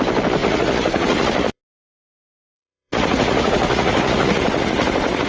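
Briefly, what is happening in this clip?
Helicopter rotor running, its blades beating in rapid, even pulses.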